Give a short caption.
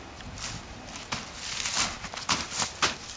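Sharp metallic clicks and rattles from the hunter's rifle being handled just after a shot.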